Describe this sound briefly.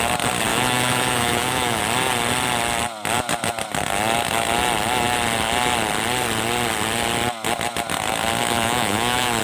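Stihl 070 two-stroke chainsaw running at high revs, ripping lengthwise along a log; its engine note wavers steadily as the chain bites, with brief dips a few times.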